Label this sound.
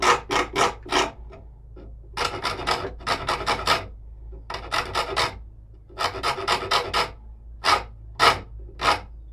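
hand tool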